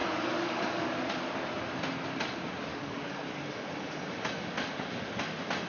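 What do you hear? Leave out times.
Passenger coaches of a departing train rolling past slowly, their wheels clicking over rail joints in irregular clusters over a steady rumble.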